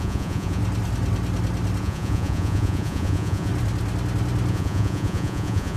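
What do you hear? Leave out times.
1946 Dodge Power Wagon's flathead six-cylinder engine idling steadily with a smooth purr, freshly tuned up with new points set by trial and error.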